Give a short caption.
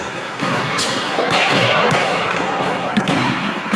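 A basketball bouncing on a hardwood gym floor during a pickup game, with repeated sharp knocks from dribbling and play, while players call and shout to each other in the echoing gym.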